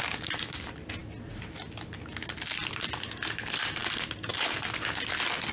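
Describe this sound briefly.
Foil trading-card pack wrappers crinkling and tearing as they are ripped open by hand. The sound comes in irregular bursts with short pauses between.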